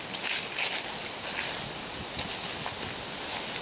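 Steady wind noise on the microphone, with a few brief crunches of footsteps on a dirt track in the first second or so.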